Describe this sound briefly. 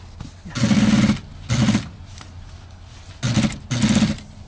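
Industrial single-needle sewing machine stitching through ten layers of denim in several short bursts.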